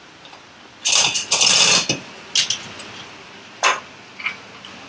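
Metal hardware and hand tools at work on engine mount bolts: a loud clattering burst about a second in, followed by three short metallic clicks.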